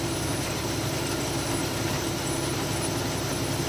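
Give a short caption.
Diesel engine of an Ashok Leyland goods truck running steadily on the move, heard from inside the cab as a constant low drone over an even hiss of road noise.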